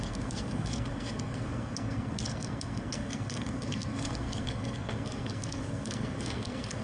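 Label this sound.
screwdriver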